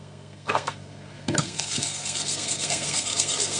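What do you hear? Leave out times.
A wire whisk stirring sour cream into a creamy sauce in a stainless steel pot.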